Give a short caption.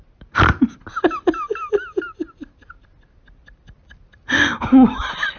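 A person laughing hard in two bouts.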